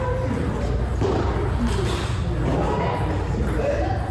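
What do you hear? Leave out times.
Table tennis ball hits.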